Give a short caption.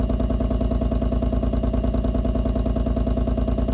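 The pump that drives the ink-and-water flow, running steadily as a continuous hum with a deep rumble, recorded from inside the box that houses it.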